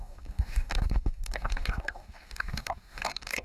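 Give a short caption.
Lake water splashing and gurgling around a handheld GoPro as a swimmer dips it in and out of the surface, with many sharp splashes.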